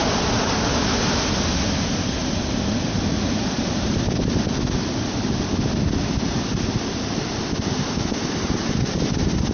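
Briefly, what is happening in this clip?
Ocean surf breaking and washing up the beach.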